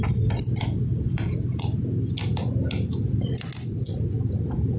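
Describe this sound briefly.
Scissors snipping through black paper, with paper rustling and handling: many short, irregular clicks and crisp snips over a steady low hum.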